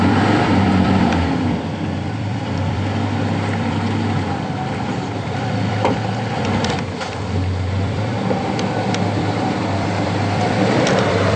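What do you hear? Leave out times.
Toyota 80 Series LandCruiser engine working hard up a steep rutted dirt climb, the revs dropping and picking up again.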